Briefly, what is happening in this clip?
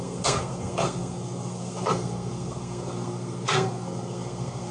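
A spoon stirring food in a pot, scraping and knocking against the pot now and then over a steady low hum.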